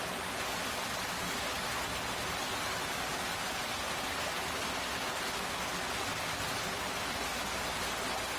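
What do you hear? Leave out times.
Small waterfall cascading over rocks into a pool: a steady, even rush of water.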